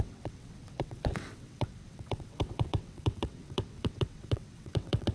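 A stylus tapping and clicking on a tablet's glass screen during handwriting: an irregular run of sharp light clicks, several a second.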